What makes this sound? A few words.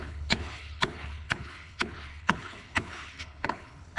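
hammer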